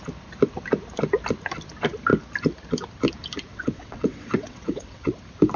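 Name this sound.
pouring liquid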